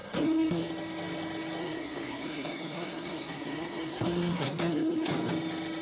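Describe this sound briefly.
Electric motor and hydraulic pump of a hydraulic two-head paper corner-rounding machine running with a steady hum.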